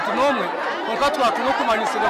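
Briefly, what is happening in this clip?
Speech: a man talking, with other voices overlapping.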